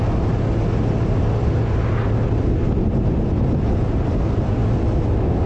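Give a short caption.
A road vehicle driving.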